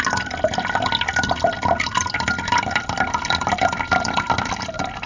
Sound effects > Natural elements and explosions
tap water 1
water is poured into a glass from the tap. Recorded on the zoom H1n recorder
stream, water, trickle